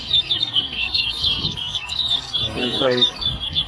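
Caged towa-towa (large-billed seed finch) singing without a break: a fast run of short, sweeping, high whistled notes. A man's voice is heard briefly in the middle.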